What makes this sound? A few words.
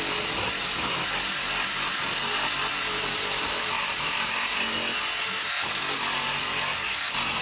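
jigsaw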